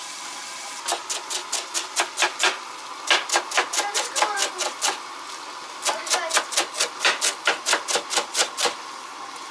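Knife chopping a bunch of herbs on a cutting board: quick, sharp strikes about five a second, in three runs with short pauses between them.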